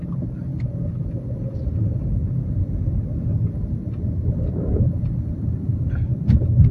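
A car driving, heard from inside its cabin: a steady low rumble of engine and road noise.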